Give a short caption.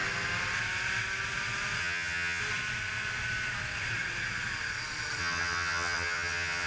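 Rotax Max 125 single-cylinder two-stroke kart engine at racing speed, its pitch climbing steadily on each straight and dropping sharply as the kart brakes for a corner, several times over. Heard from on board the kart.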